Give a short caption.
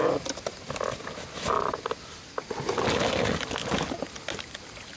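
Rustling and crinkling of a woven plastic fertilizer sack being handled, with scattered small clicks and knocks.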